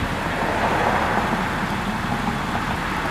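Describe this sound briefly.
Distant road traffic.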